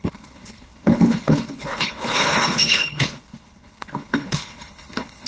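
Plastic LEGO models and pieces knocking and clattering as they are handled and set down on a table: a few sharp knocks about a second in, a rubbing rustle in the middle, then scattered light clicks.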